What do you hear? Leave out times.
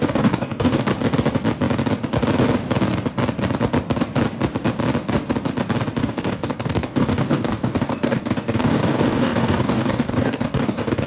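Fireworks going off in a dense, unbroken barrage of rapid-fire bangs and crackling.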